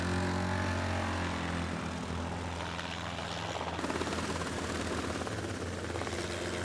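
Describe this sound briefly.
A helicopter running close by mixed with an all-terrain vehicle's engine, a steady low engine tone under a noisy wash.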